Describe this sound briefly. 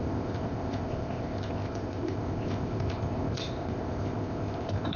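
A person chewing a strawberry with the mouth closed: soft, wet mouth clicks and squishes.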